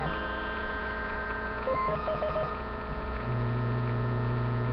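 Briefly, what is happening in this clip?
A steady electrical hum.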